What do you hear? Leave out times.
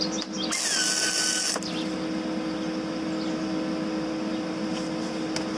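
Wire-feed (MIG) welder running three welds on car-body sheet metal: three bursts of arc crackle.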